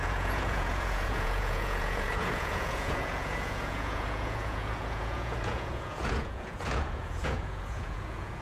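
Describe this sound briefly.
Heavy lorries driving over a railway level crossing one after another: diesel engines running as they pass close by.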